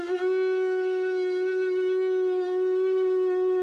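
A Hindu ritual conch (shankh) blown in one long, loud, steady note. The note wavers briefly about a quarter of a second in and then holds.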